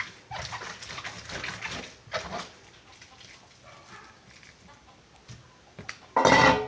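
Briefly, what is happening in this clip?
Soaked paper being rubbed by hand against a ridged plastic washboard in water, breaking it down into pulp, in irregular scrubbing strokes.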